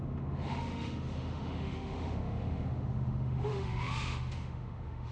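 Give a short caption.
FPV freestyle quadcopter's brushless motors and propellers whining over a steady low rumble.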